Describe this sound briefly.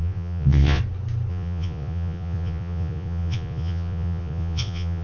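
Small screwdriver working the side-cover screws of a Quantum Catalyst 40 spinning reel: light metal clicks and scrapes.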